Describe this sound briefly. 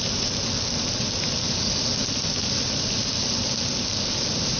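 Food sizzling on a hot cast-iron cauldron-lid griddle.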